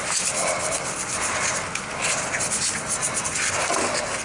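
PVC primer dauber scrubbed around the inside of a plastic pipe fitting: faint, irregular scratching and rubbing.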